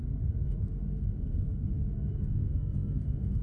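Steady low rumble inside the cabin of a Boeing 737-700 rolling down the runway after landing with its ground spoilers raised: engine and landing-gear noise.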